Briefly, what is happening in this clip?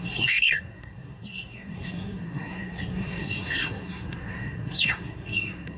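House crows calling while they feed.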